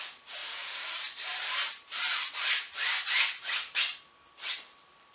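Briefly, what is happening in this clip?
Wide flat paintbrush scrubbing across a canvas wet with oil paint, blending a sky.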